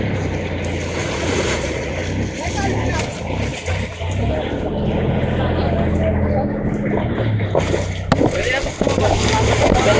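Outrigger boat's engine idling with a low steady hum under the wash of surf on the shore, then a few sharp knocks on the boat about seven and a half to eight and a half seconds in.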